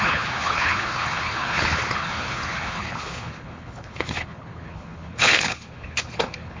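A hand scuffing the bare metal of the door jamb with an abrasive pad in a steady rubbing hiss, then masking tape pulled off the roll and torn in a few sharp rips, the loudest about two-thirds of the way through.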